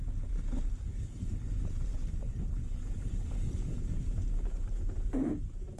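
Specialized Enduro Comp mountain bike descending a dirt forest trail at speed: steady tyre rumble over the ground with irregular rattles and knocks from the bike, and wind rushing on the camera microphone.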